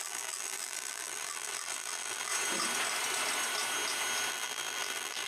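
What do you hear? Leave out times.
KitchenAid Artisan stand mixer running at a steady speed, its motor and gears whirring with a thin steady whine as the wire whisk beats in the stainless steel bowl.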